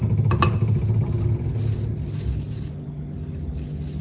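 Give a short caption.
Dried herbs shaken from a spice jar into a glass of tomato sauce.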